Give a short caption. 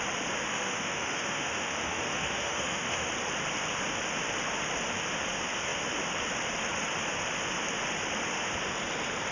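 A shallow, rocky stream rushing steadily over stones and small cascades.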